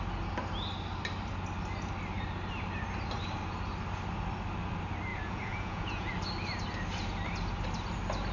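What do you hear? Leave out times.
A wooden spatula stirring chicken pieces in a stainless steel pot, giving scattered light knocks and scrapes against the metal over a steady low hum and hiss.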